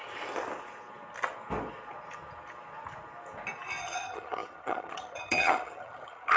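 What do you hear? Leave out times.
A metal spoon and fork scraping and clinking against a ceramic bowl in several sharp clinks, with slurping of noodles.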